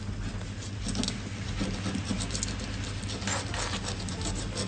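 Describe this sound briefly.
Knife blade cutting and scraping through a conger eel's flesh and bones against a wooden cutting board: a continuous run of small, irregular scratching and crackling clicks.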